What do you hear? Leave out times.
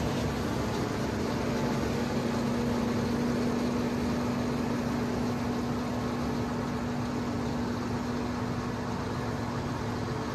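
John Deere 5830 self-propelled forage harvester running under load while chopping corn, a steady heavy machine drone with several engine tones.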